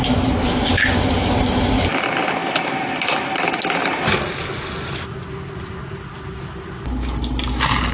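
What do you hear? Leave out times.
Cooking in a kitchen.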